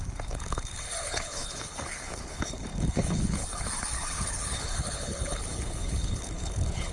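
Low rumble of wind on the microphone, with a few sharp clicks and knocks from the spinning rod and reel being handled against a hooked fish; the loudest knock comes about three seconds in.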